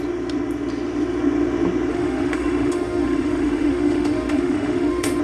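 Steady low electrical hum from running bench equipment, with a few faint, scattered clicks of handling at the workbench.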